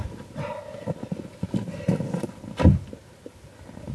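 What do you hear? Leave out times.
A chainsaw bar pinched fast in a birch log, the saw not running, while a long lever pries at the log: scattered knocks, scrapes and creaks of wood and tool.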